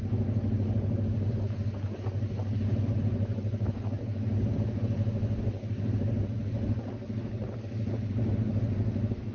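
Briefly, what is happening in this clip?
A steady, low engine drone from a moving vehicle running at constant speed, with a deep hum and fainter higher tones above it.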